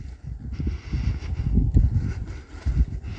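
Low, uneven rumbling noise on the microphone with faint rustling, and no voice.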